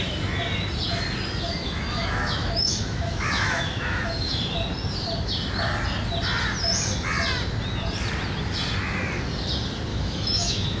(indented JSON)
{
  "title": "Chittaranjan Colony, Kolkata, West Bengal, India - Early morning sounds from the roof of my flat, Kolkata",
  "date": "2018-04-15 05:30:00",
  "description": "The mic is placed on the roof of my flat. You hear lots of birds, mostly, crows, cuckoos, doves, sparrows etc., distant train horns, ac hum, and occasional traffic. Summers are normally busy from early mornings.",
  "latitude": "22.49",
  "longitude": "88.38",
  "altitude": "9",
  "timezone": "Asia/Kolkata"
}